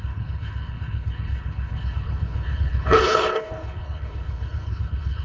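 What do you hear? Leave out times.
Amtrak passenger train's locomotive horn sounding a chord in three blasts.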